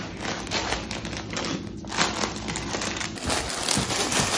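Bernese mountain dog mouthing and pawing a large plush carrot toy, the toy's fabric rustling and crinkling in irregular short bursts.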